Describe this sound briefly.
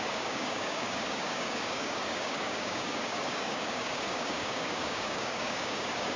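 A small waterfall and the swollen mountain-river rapids below it rushing steadily, the water running high after rain.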